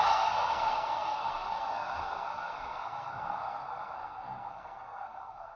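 A person's long, slow exhalation, one steady breathy hiss that gradually fades and dies away near the end. It is the long exhale that completes a physiological sigh (cyclic sighing): a double inhale followed by a long exhale.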